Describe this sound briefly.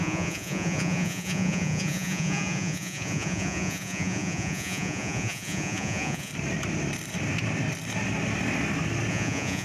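Stick (arc) welding on a motorcycle's kick-start shaft, the arc crackling and hissing unevenly.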